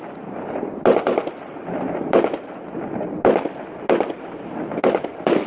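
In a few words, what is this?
fireworks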